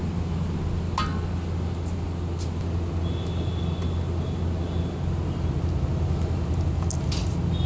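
A steady low rumble with a few short metallic clinks and a brief scrape as the aluminium lid is lifted off the steaming pot.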